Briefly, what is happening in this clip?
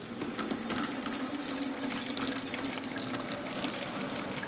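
Bachmann OO gauge Class 350 model electric multiple unit running along the track: a steady motor whirr with rapid clicking of the wheels over rail joints and pointwork.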